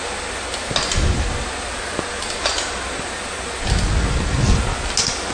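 A few faint, scattered clicks from a computer mouse and keyboard as a command is selected, pasted and entered. They sit over a steady background hiss.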